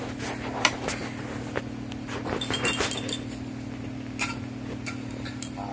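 Scattered light clicks and a brief high tinkle about two and a half seconds in, fitting a baby's plush rattle toy being jiggled, over a steady low electrical hum.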